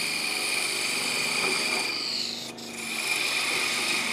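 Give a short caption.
Turning tool cutting into a spinning birch blank on a wood lathe: a steady hiss of the cut with a high ringing tone, as shavings come off.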